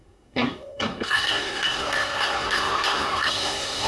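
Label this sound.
frying egg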